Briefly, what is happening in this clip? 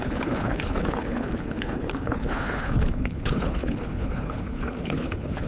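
Mountain bike rolling down a dirt and gravel forest trail.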